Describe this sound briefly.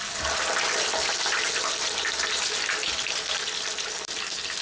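Breaded pork cutlet (tonkatsu) deep-frying in oil in a frying pan.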